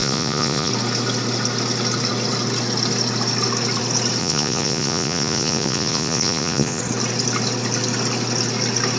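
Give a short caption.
Water trickling and splashing through a reef aquarium sump and refugium, over a steady low hum from the sump's pumps.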